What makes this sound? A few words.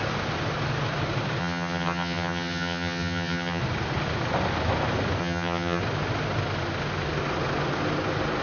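vehicle engine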